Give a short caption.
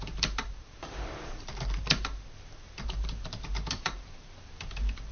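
Logitech K400 non-mechanical keyboard being typed on steadily at a slow pace.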